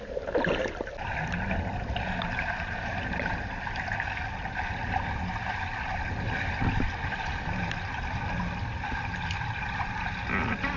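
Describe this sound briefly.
Muffled gurgling and sloshing of water heard from underwater, as snorkelers swim and fin through a clear spring.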